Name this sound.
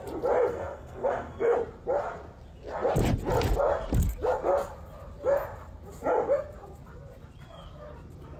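dog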